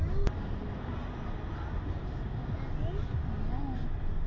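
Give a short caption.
Low, steady road and engine rumble heard from inside a moving car's cabin, with quiet talking underneath.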